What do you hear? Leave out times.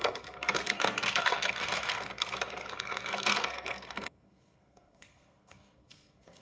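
A long metal spoon stirring ice cubes in a glass jar of iced latte.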